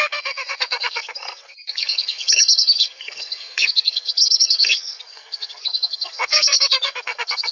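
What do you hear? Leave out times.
Flock of whistling ducks calling.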